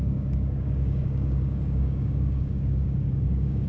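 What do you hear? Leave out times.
High-speed passenger catamaran ferry running past under way.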